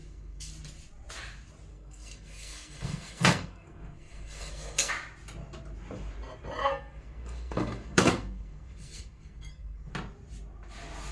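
Kitchen handling sounds: cupboard doors and drawers opening and closing and dishes being set down, a string of knocks and clatters with two louder bangs about three and a half and seven and a half seconds in.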